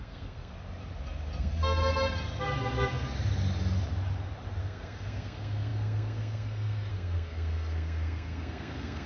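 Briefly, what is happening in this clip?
City street traffic.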